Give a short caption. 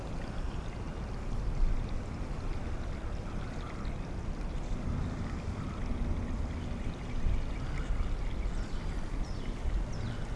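Creek water swishing and trickling around a wading angler's legs: a steady rushing noise with a low rumble.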